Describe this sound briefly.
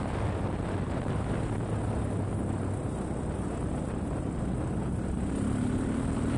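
Honda XR650L single-cylinder four-stroke engine running under way, mixed with the rush of wind on the handlebar-mounted mic.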